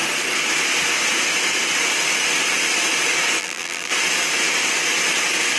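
Countertop blender running steadily at full speed with a high whine, pureeing chunks of cucumber, ginger, lemon and basil leaves.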